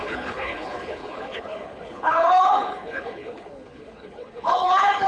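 Low crowd chatter in a large hall, broken by two short, loud phrases from a voice amplified over a microphone, one about halfway through and one near the end.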